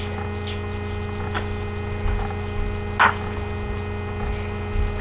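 Steady electrical mains hum under near silence, with one brief sharp sound a little over three seconds in.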